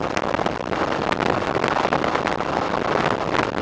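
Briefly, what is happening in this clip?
Motorcycle ride heard through an action camera's built-in microphone: a steady rush of wind and road noise with the engine running underneath, and scattered sharp crackles.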